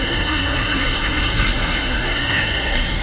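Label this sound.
RC helicopter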